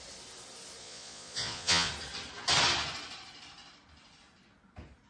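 Kitchen oven door and metal baking tray knocking and clanking: a few knocks about a second in, the loudest a second later with a short metallic ring, and one lighter knock near the end.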